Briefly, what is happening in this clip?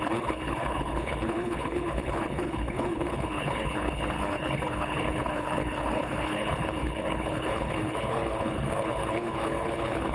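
Unlimited hydroplane's turbine engine running at speed, heard from inside the cockpit with wind and water noise.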